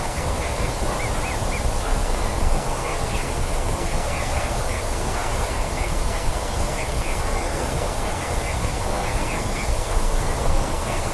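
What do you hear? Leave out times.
Distant flock of waterfowl calling.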